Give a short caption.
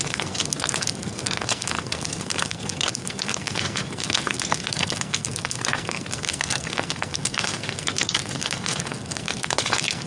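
Wood fires crackling, a dense, irregular run of small snaps and pops with no steady tone underneath.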